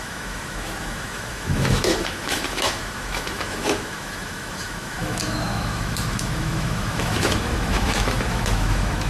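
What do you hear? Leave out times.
Hands handling a laptop motherboard and small parts while a screwdriver works on the board: scattered sharp clicks and knocks.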